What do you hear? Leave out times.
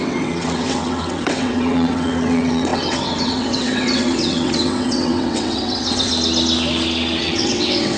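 Songbirds singing in woodland, trilling calls throughout.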